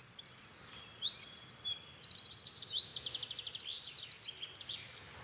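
Eurasian wren singing: a long, rapid run of high notes and trills, with a buzzing trill about half a second in.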